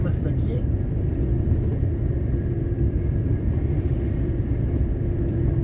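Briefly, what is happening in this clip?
Truck cab at road speed: a steady low rumble of engine and road noise. Short stretches of an indistinct voice come and go over it.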